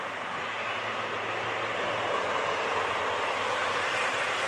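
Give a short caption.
Boeing 777 freighter's twin GE90 turbofans running on the runway.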